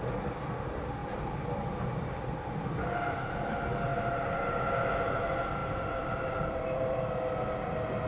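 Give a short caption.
Interior of an SMRT C751B metro train in motion: a steady rumble of wheels on rail, with the traction motors' whine falling slowly in pitch as the train slows.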